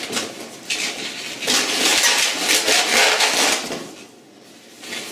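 Latex 260 modelling balloon squeaking and rubbing under the hands as a bubble is measured off and twisted, with a short quiet pause about three and a half seconds in.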